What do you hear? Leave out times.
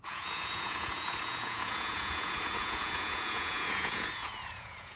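Ryobi electric pole saw running in about five bursts as its chain cuts through branches, the motor whine falling away each time the trigger is released.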